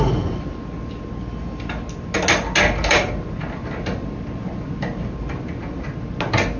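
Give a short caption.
Scattered clicks and knocks of a bark-edged log section being handled and fitted onto a wood lathe that is not running.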